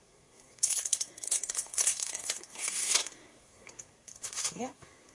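Clear plastic crinkling and crackling in quick bursts for about two seconds as a photopolymer stamp and its clear sheet are handled, with a brief crackle again near the end.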